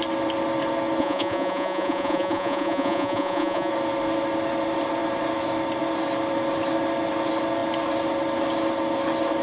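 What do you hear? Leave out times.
Thiel Duplex 158 milling machine running steadily as its Wohlhaupter UPA5 boring head takes light cuts in a plastic bearing seat.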